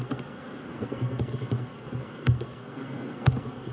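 Typing on a computer keyboard: irregular keystrokes, with a few louder taps in the second half.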